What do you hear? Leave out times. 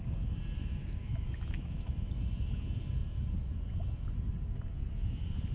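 Wind buffeting the microphone on a boat, a low rumble throughout.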